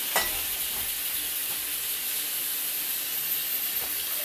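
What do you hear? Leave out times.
Kitchen tap water running through a flexible metal spout into a stainless steel bowl as tuna eyes are rinsed.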